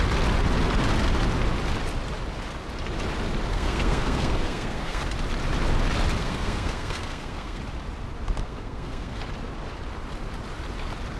Recordings in a Fatsia, Malvern, Worcestershire, UK - Wind Storm
Overnight wind storm recorded inside a leafy shrub for protection. I used a Mix Pre 6 II with 2 Sennheiser MKH 8020s.
England, United Kingdom, 4 April 2021, 23:00